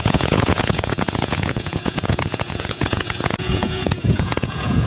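Small electric mini spice grinder running, with whole garam masala spices (cloves, nutmeg, cinnamon, mace, black cardamom) rattling against the spinning blades as they are ground fine; a dense, continuous rattle that stops at the very end.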